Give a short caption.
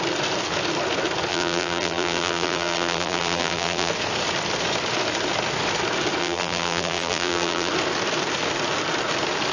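Quarter-size hail pelting a moving vehicle's roof and windshield, heard from inside the cab as a dense, steady clatter.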